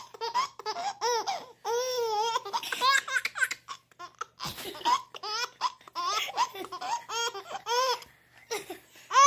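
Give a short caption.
A baby laughing in a long run of short, high-pitched bursts.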